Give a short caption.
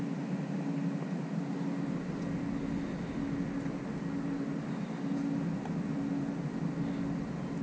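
A boat motor running steadily.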